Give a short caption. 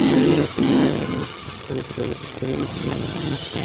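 Hard enduro dirt bikes' two-stroke engines revving hard in repeated bursts, the pitch climbing and dropping over and over as the bikes are worked up a steep rocky climb.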